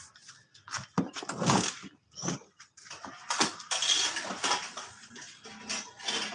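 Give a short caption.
Irregular rustling, scuffing and light knocks of handling noise, from a phone being carried against cloth and things being moved.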